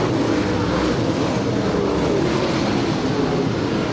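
A pack of dirt late model race cars running together on a dirt oval, their V8 engines blending into steady, continuous engine noise with several pitches drifting up and down as the cars power through the turn.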